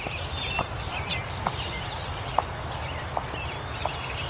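Outdoor ambience: wind rumbling on the microphone, with birds chirping and a few faint, scattered ticks.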